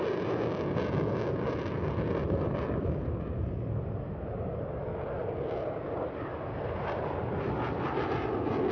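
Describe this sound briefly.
Jet noise from Saab JAS 39 Gripen C fighters, each driven by a single Volvo RM12 afterburning turbofan, passing in their flying display. The noise is loud and steady.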